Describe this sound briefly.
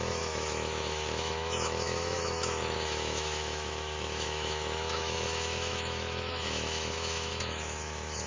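Yamamax 338 Pro two-stroke backpack brush cutter engine running steadily.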